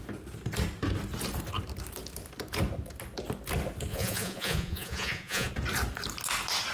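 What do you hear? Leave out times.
Clear glitter slime squeezed, pressed and stretched by hand, giving off rapid irregular clicks, pops and crackles.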